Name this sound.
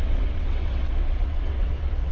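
diesel locomotive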